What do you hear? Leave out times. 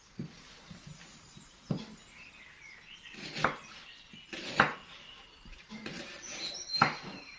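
Small birds chirping and tweeting throughout, with sharp knocks of a kitchen knife cutting a red onion on a wooden cutting board.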